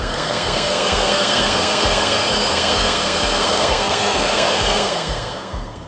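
Electric hand mixer running, its beaters creaming butter with brown and powdered sugar in a glass bowl. The motor spins up just after the start, runs steadily with a high whine, and winds down about five seconds in.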